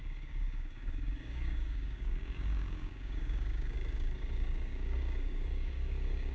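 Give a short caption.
Kawasaki KLX dirt bike's single-cylinder four-stroke engine running at low, uneven trail throttle.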